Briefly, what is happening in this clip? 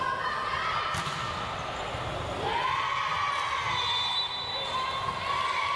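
Indoor volleyball play echoing in a sports hall.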